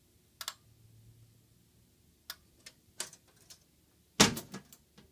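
Clicks and knocks from a steel fire alarm control panel cabinet being handled, with a loud bang about four and a half seconds in as its metal door is shut and latched, followed by a few small rattles.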